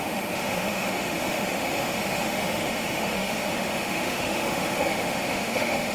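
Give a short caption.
Steady rushing airflow around a glider's canopy, heard from inside the cockpit.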